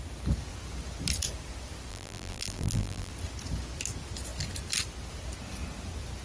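A handful of faint, sharp ticks and light taps as fingertips and nails press small sequins onto a paper origami wreath, with near silence between them.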